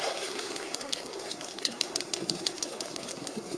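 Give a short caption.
Shallow water sloshing and trickling as small terriers wade and paddle through it, steady throughout.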